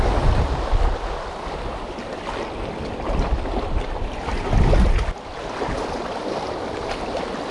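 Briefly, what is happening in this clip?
Sea waves washing and splashing among concrete tetrapod breakwater blocks, with gusts of wind rumbling on the microphone now and then.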